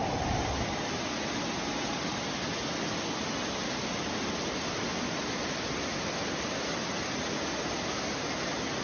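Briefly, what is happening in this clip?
Floodwater rushing in a torrent through a town street.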